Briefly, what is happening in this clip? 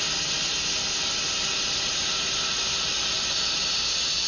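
A 6 ft bandsaw mill sawing through a willow log.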